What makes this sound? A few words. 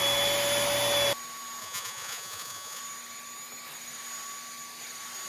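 vacuum cleaner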